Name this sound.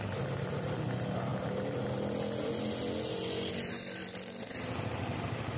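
motorcycle engine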